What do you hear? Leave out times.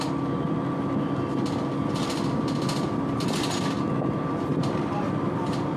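Dennis Trident ALX400 double-decker bus on the move, heard from inside the lower deck: a steady engine and drivetrain drone with a whine, fittings rattling and ticking, and several short hisses.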